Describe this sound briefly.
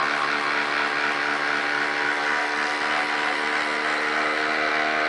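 Milwaukee cordless impact driver hammering steadily under load as it drives a 5/16-by-8-inch galvanized lag screw into a wooden log.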